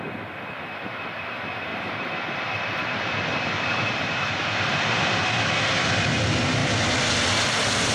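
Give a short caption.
Boeing 747-400's four General Electric CF6-80C2 turbofans at takeoff thrust as the jet accelerates down the runway.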